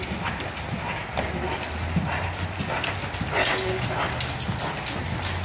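Hoofbeats of a ridden horse moving around an indoor arena on soft sand footing, a run of irregular soft thuds and clicks, over a low steady hum.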